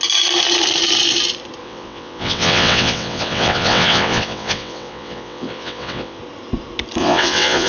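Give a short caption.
Soy wax flakes poured from a plastic bag into a metal candle-pouring pitcher on a kitchen scale.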